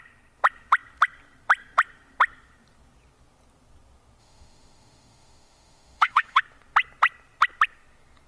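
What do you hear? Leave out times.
Hen turkey calling done on a mouth call: strings of short, sharp yelps and clucks in several bursts.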